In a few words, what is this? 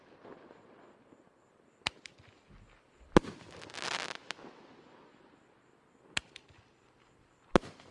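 roman candle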